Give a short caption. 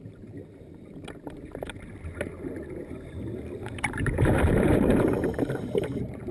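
Underwater scuba breathing.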